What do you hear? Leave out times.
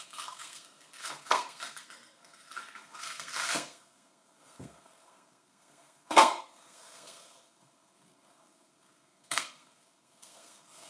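Clear plastic plates being rocked side to side and pulled off a poster board held with ghost tape.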